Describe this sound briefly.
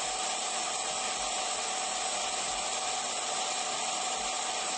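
Electric hot-air popcorn maker running, its blower fan whirring steadily with a held whine as it heats and tumbles the corn kernels in the chamber.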